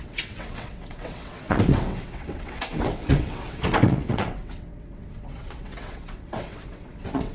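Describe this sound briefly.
Cardboard box panels and polystyrene foam packing being handled and lifted off a pallet: irregular knocks, scrapes and rubbing.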